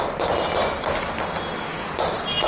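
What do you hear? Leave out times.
Chalk on a blackboard writing a formula: a run of irregular sharp taps with short scratchy strokes between them.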